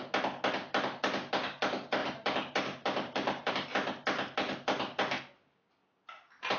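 Palms patting rotti dough flat on a kitchen counter: a fast, even run of slapping taps, about four or five a second, which stops for about a second near the end and then starts again.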